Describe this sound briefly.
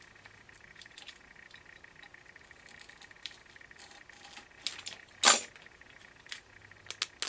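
Small clicks and crinkles from a utility knife cutting open a foil epoxy glue packet on a workbench.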